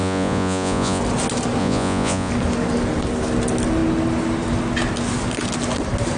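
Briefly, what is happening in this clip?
Two cats play-fighting.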